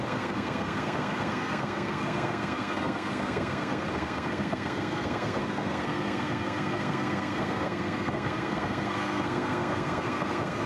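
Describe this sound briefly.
Yamaha Serow 250's single-cylinder four-stroke engine running at a steady, even speed while riding, with an unchanging engine note over a rushing noise.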